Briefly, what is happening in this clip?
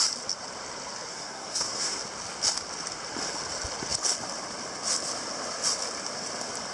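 Footsteps crunching through dry fallen leaves in irregular clusters, over the steady rush of a shallow creek running over bedrock.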